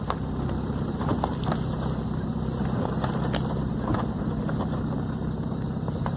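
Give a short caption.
A vehicle's engine running steadily at low speed, with scattered clicks and snaps of the tyres rolling over leaf litter and twigs on a dirt track.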